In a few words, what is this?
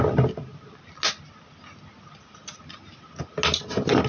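wooden sticks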